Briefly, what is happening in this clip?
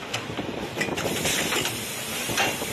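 Pneumatic heel nailing machine cycling.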